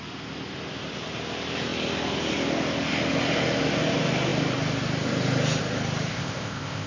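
A passing motor vehicle's engine: a low hum that grows louder, is loudest about three and a half to five and a half seconds in, then fades away.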